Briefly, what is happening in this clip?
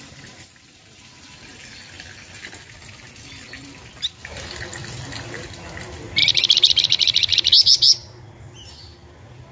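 Caged flamboyan songbird singing.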